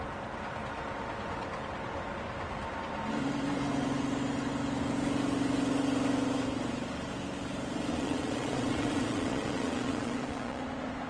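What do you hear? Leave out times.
Peterbilt semi trucks' diesel engines running at highway speed alongside, over tyre and wind roar.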